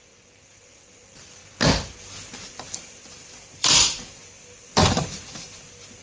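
Three sharp plastic snaps from the VW Golf VI's gear-lever boot surround as it is pulled free of its retaining clips in the centre console. The first comes about one and a half seconds in, and each dies away quickly.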